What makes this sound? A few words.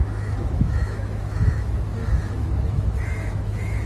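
crow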